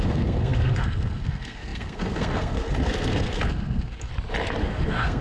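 2020 Aldi/Polygon Premium hardtail mountain bike descending a dirt trail: continuous wind buffeting on the microphone over tyre roll, with scattered clicks and rattles from the bike over bumps and roots.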